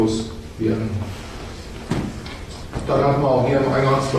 niederheimbach: burg sooneck - sooneck castle tour 2
guided tour through sooneck castle (2), entrance hall & different rooms, guide continues the tour, visitors follow him with overshoes
the city, the country & me: october 17, 2010